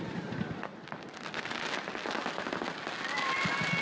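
Fireworks going off: a few sharp pops, then dense rapid crackling from crackling stars, growing louder through the second half. A steady high whistle comes in during the last second.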